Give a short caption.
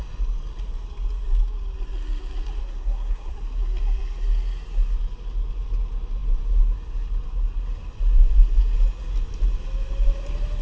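Electric dirt bikes riding along a dirt trail: heavy low rumble from wind and the ride, with a thin electric motor whine that rises and falls with speed.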